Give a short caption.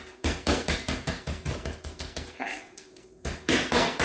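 Gloved hands patting and pressing a Beyond Beef plant-based meat mixture flat on parchment paper over a cutting board.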